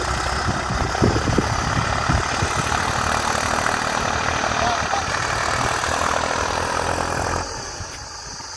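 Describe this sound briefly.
Farm tractor engine running as it pulls a plough through a field.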